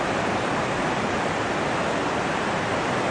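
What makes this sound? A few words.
river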